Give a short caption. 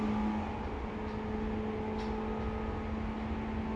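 Seibu 2000 series electric train running, heard from inside the car over the line breaker. Steady motor and gear tones slowly rise in pitch over a constant rumble of running noise.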